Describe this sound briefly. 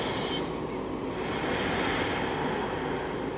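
A person's slow, faint breathing: two long breaths, one after the other.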